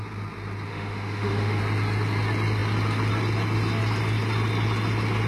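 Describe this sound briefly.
Massey Ferguson 385 tractor's four-cylinder diesel engine running steadily under load, driving a tractor-operated wheat straw reaper (chopper). The drone holds steady.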